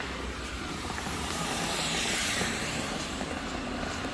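Road traffic on a city street: vehicle engine and tyre noise, swelling a little around the middle as a vehicle passes.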